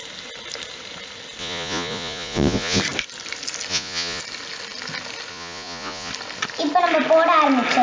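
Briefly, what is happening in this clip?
Potato pakora deep-frying in hot oil in a tiny steel pot, the oil bubbling steadily, with a few sharp clicks.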